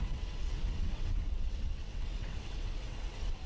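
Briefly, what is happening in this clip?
Wind buffeting the microphone: a loud, uneven low rumble that swells and dips, with a few faint steady tones coming through.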